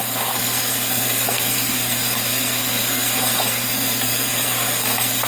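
A pot of beans in seasoned water boiling on the stovetop: a steady hiss with a low hum underneath.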